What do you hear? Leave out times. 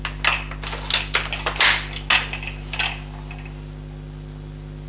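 Wells MB08 spring-powered bolt-action gel blaster being worked and fired: a run of clicks and clacks as the bolt is cycled.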